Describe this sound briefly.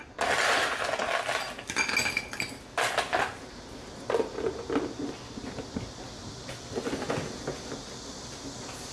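Ice cubes clinking and knocking as they are dropped into a tall glass tumbler.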